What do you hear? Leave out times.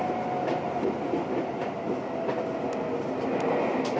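Seibu 20000 series electric train heard from inside its motor car, running on the line. The whine of the VVVF inverter and traction motors falls slowly in pitch as the train slows, over a steady rumble of wheels on rail with scattered sharp clicks from the rail joints.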